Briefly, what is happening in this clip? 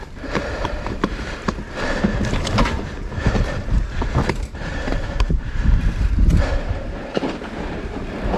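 Mountain bike ridden over a dirt and leaf-covered trail: a continuous rumble of tyres on rough ground, with irregular rattles and knocks from the bike over bumps and roots.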